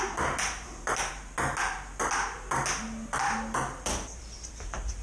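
Table tennis ball rally: the celluloid ball clicking sharply off the paddle and bouncing on a wooden dining table about twice a second, the clicks stopping about four seconds in.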